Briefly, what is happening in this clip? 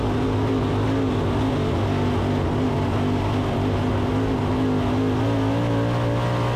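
Dirt super late model's racing V8 heard from inside the cockpit at full throttle around the track, its note rising and falling through straights and turns.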